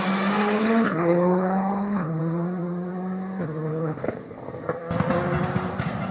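Rally car accelerating away through the gears, its engine climbing in pitch and dropping back at each of three upshifts, then fading as it goes. Two sharp cracks follow, and near the end another rally car's engine can be heard rising as it approaches.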